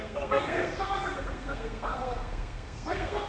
Ln., Chengfu Rd., Nangang Dist., Taipei City - Quarrel
Quarrel, Rode NT4+Zoom H4n
台北市 (Taipei City), 中華民國